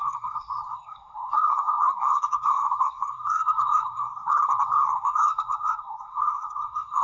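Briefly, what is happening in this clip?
Several zebra doves (perkutut) cooing over one another in a busy chorus.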